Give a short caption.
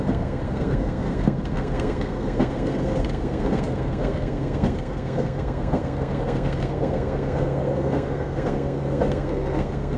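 A diesel local train heard from inside a passenger car while running: a steady rumble of wheels on rail with scattered clicks from the rail joints.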